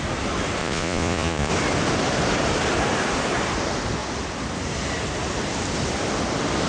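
Waves of a rough Sea of Azov breaking in surf, a steady rush that swells about one and a half seconds in, with wind buffeting the microphone.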